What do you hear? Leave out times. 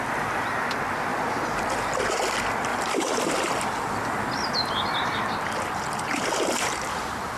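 Water splashing and sloshing in short bursts, about ten of them, spread irregularly through the stretch: a large hooked fish thrashing at the surface as it is played and brought to the net. A few faint bird chirps come between the splashes.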